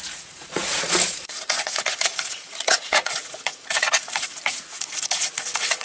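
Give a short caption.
Hands squeezing and kneading wet paper clay made with insulation in a plastic bowl: irregular wet squelching and pattering, with a few sharper knocks.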